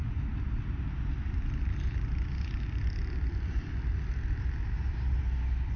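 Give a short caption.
Highway traffic, with buses and cars passing and a steady low rumble.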